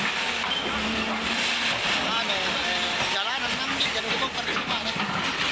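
Tracked hydraulic excavator demolishing a building: its diesel engine running under a dense, steady din of the structure being torn apart. People's voices are heard over it.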